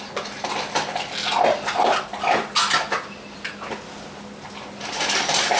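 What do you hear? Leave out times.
Cats meowing while wet cat food is scooped from a tin can, with clinking and scraping of metal on the can.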